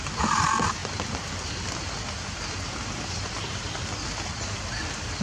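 Steady rain falling on leaves, with a brief louder sound about half a second in.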